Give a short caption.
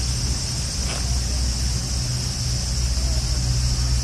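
Steady, unbroken high-pitched insect chirring over a low rumble.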